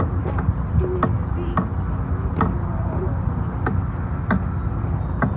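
A series of sharp clicks, spaced irregularly about every half second to a second, over a faint low rumble.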